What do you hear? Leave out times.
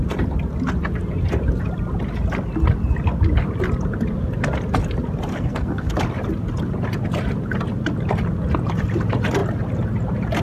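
Small waves lapping and slapping irregularly against the hull of a boat sitting on calm water. A low, steady hum runs underneath.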